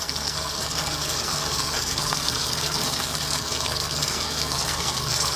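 Sardines in tomato sauce simmering on low heat in a pan, a steady soft hiss.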